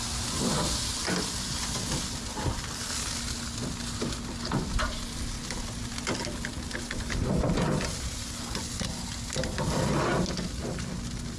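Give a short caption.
Baby back ribs sizzling over a charcoal fire, with many light metallic clicks and knocks from tongs and grill hardware as the slabs are handled.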